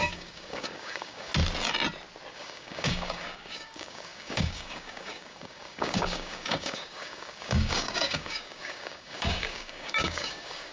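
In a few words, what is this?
knocking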